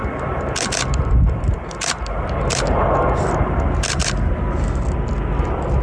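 Camera shutters clicking in short bursts of two or three, over the steady low rumble of the Airbus Beluga XL's jet engines passing. A single low thump comes about a second in.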